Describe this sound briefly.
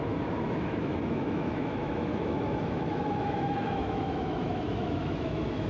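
Madrid Metro trains.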